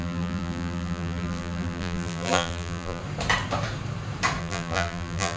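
Light knocks and clatters of cookware and a metal tin being handled, about half a dozen in quick succession over three seconds. A steady low hum stops just before they begin.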